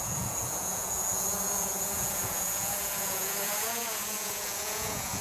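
DJI Mavic Pro quadcopter's four propellers whining steadily as it hovers and then climbs away, a high-pitched whine over a lower hum, with some lower tones wavering up and down in pitch about three seconds in.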